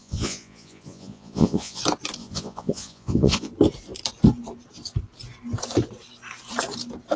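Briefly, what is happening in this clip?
Paper and cardstock being handled on a tabletop.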